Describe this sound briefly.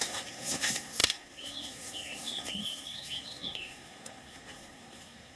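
Rustling and clattering of gear and movement through dry grass.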